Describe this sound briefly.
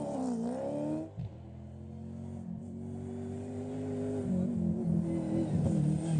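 Off-road rally cars racing past one after another on a dirt stage, their engines revving hard with the pitch rising and falling. The sound changes abruptly several times as one car's pass gives way to the next.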